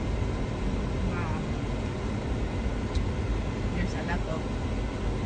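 Steady low rumble of road and engine noise heard inside a car's cabin.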